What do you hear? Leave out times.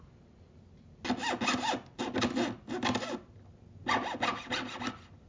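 A jeweler's saw cutting lightweight metal tubing held on a wooden bench pin: short back-and-forth rasping strokes in three runs, with pauses between them.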